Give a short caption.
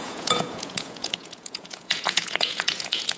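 A silicone spatula pressing and scraping soft butter in a glass bowl, with scattered clicks against the glass.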